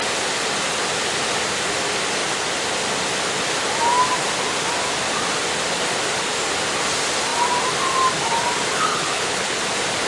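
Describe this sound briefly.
Shallow river rushing steadily over rocks in rapids.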